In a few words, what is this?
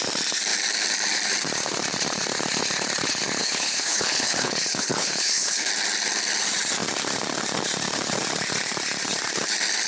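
belt sander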